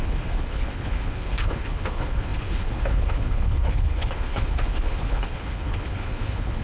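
A scattered handful of faint light clicks at irregular moments, over a low, uneven rumble and a steady high hiss.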